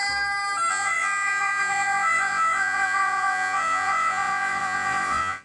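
Ambulance siren sounding steady tones that switch back and forth between two pitches, cut off suddenly near the end.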